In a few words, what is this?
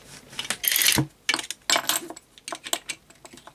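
cordless ratchet wrench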